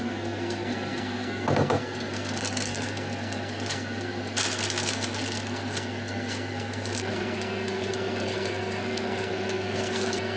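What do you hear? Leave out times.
Microwave oven running: a steady low hum.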